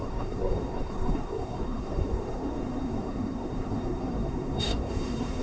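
A 386 PC booting through its BIOS power-on self-test: a steady hum from the machine, with one short PC-speaker beep near the end. A single short beep from an AMI BIOS means the self-test passed.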